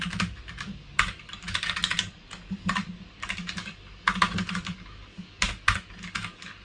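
Typing on a computer keyboard: quick runs of keystrokes in short bursts with brief pauses between them, as lines of code are typed.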